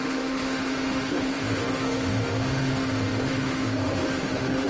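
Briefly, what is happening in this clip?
Small electric motors of RC construction machines running steadily, a constant hum over a whirring haze.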